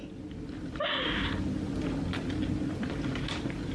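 A bite into a fried chicken sandwich about a second in, a short crunchy burst, then quiet chewing with a few faint mouth clicks.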